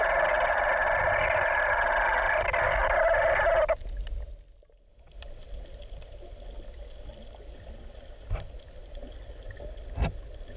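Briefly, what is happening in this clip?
Muffled underwater ambience picked up through a waterproof camera housing: low rumble and water noise.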